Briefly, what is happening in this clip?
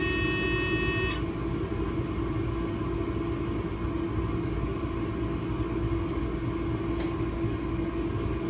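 Steady electrical hum of an Re 485 electric locomotive's cab at standstill.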